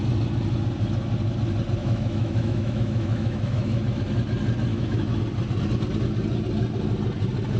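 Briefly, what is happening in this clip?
Turbocharged Chevrolet Malibu engine idling steadily, with people talking in the background.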